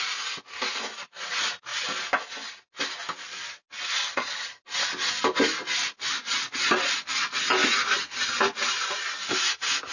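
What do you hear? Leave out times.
Pumice grill stone scrubbing a wet, soapy steel griddle top in quick, even back-and-forth strokes, stripping the surface for reseasoning.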